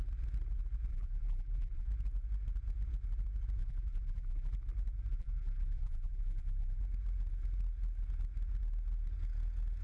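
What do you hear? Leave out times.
PGO 500i off-road buggy's engine running steadily as it drives along a dirt trail, heard from on board as an even low rumble with no changes in pace.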